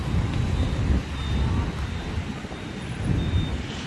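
Low, uneven rumble of dense city traffic: cars and motorbikes passing close by.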